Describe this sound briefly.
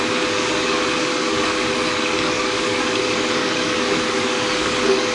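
Steady fan hum with a steady mid-pitched tone and a few fainter tones under it, from a powered-on Glowforge Pro laser cutter's fans running.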